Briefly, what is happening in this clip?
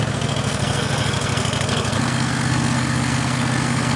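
Wood-Mizer LX150 portable bandsaw mill's engine running steadily.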